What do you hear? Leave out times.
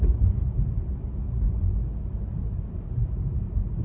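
Steady low rumble of engine and road noise inside the cabin of a 2006 Subaru Tribeca climbing a long hill in drive under load.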